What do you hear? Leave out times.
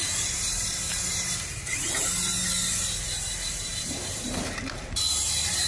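Small electric motor and rotor blades of an HX708 toy RC helicopter, making a steady high whir.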